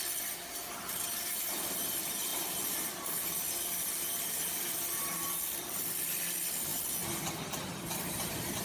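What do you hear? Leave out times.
Metal-chip briquetting press line running: a steady machine hum under continuous metallic scraping and rattling of metal chips on the slat conveyor.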